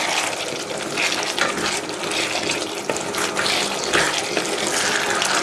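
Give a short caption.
Chicken in green-chilli gravy simmering and sizzling in a wok.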